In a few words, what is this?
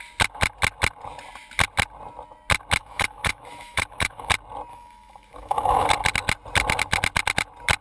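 paintball marker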